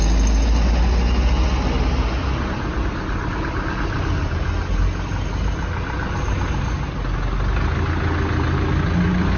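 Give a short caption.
Heavy diesel truck engines running with a deep, continuous rumble as loaded trailer trucks work on a steep climb.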